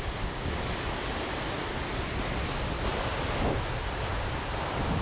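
Ocean surf breaking on the beach, with wind buffeting the microphone in a steady low rumble.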